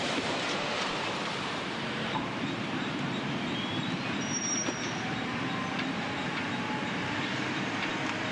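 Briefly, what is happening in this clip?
British Rail Class 08 diesel shunter, with its English Electric six-cylinder engine, running steadily as it moves slowly past hauling wagons, their wheels rolling on the rails.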